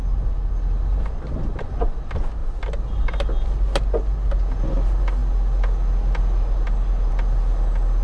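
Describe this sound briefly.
Steady deep rumble of a car driving, heard from inside the cabin.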